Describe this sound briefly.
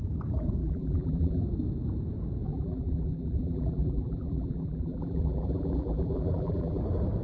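Deep underwater ambience: a steady low wash of water with bubbling and gurgling that swells a few times. A faint steady high tone sits above it throughout.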